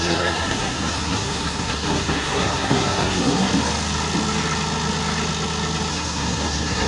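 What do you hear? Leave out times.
Turbo 360 tractor's diesel engine idling steadily.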